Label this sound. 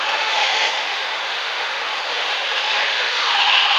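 freight train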